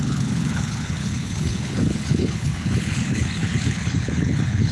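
Small motorcycle engine running close by, then pulling away; the engine sound grows more uneven from about two seconds in.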